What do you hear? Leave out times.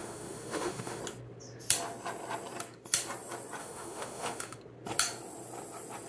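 Small handheld butane torch hissing in short passes over wet acrylic pour paint, with sharp clicks in between.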